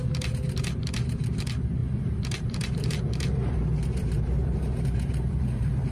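Shay geared steam locomotive approaching at low speed: a steady low rumble with many quick, irregular clicks over the first few seconds. The last of a steam whistle dies away just at the start.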